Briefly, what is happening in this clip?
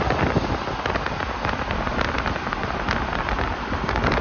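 Wind buffeting the microphone in a loud, rumbling, uneven rush, with road traffic beneath it.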